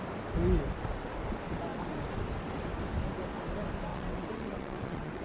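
River water rushing steadily, an even wash of noise, with a couple of low thumps of wind or handling on the microphone, one near the start and one near the end.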